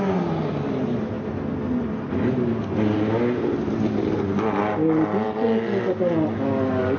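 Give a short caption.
Fournier Marcadier Barquette FM01 race car's engine revving up and down again and again, its pitch rising and falling as it accelerates and slows between gymkhana cones.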